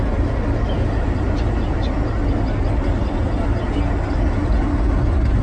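Diesel locomotive engine running as the locomotive moves slowly along the track, a steady low rumble with a constant hum.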